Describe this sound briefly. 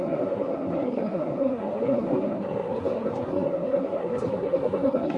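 Steady road noise of a vehicle driving on pavement, heard inside the cabin.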